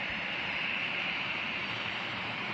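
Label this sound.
jet airliner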